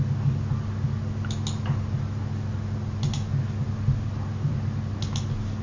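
Computer mouse clicking: three quick double clicks, each a press and release, spread a couple of seconds apart. Under them runs a steady low hum.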